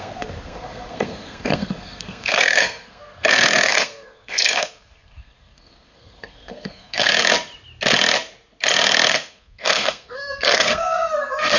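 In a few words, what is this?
impact wrench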